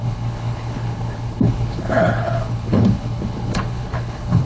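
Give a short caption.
A clip-lid plastic storage box being handled on a countertop: a series of sharp plastic clicks and knocks.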